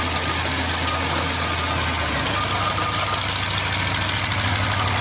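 John Deere tractor's diesel engine running steadily under heavy load, straining against a steam traction engine in a tug-of-war.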